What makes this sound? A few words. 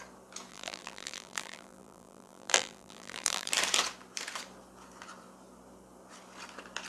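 plastic bag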